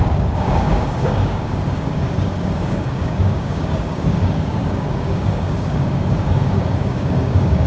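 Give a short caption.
TTC subway train running between stations, heard from inside the car.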